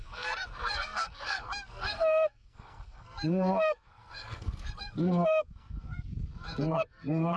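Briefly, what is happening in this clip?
A flock of Canada geese honking continuously overhead, answered by about ten loud, close goose calls that each break sharply up in pitch from a low note, the hunters calling to the flock.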